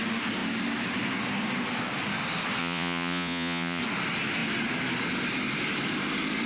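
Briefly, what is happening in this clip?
Several motocross motorcycle engines revving as the bikes ride past, their pitch rising and falling over and over.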